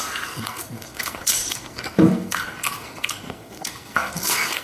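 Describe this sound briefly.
Close-up eating sounds: biting and chewing meat off braised lamb ribs held in the hand, with many irregular wet mouth clicks and smacks and a few louder bites.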